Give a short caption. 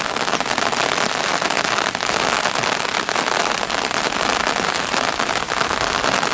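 Steady rain falling.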